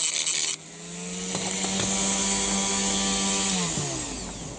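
Dremel rotary tool on a flexible shaft with a grinding stone: a brief burst of grinding on plastic, then the tool running freely with a steady whine. About four seconds in it is switched off and winds down, its pitch falling.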